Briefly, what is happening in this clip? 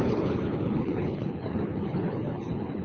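A large explosion.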